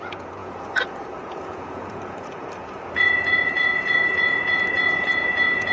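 Railway level-crossing warning bell starts ringing about three seconds in, a steady metallic ding at about three strokes a second. It is the crossing signal activating for an approaching train.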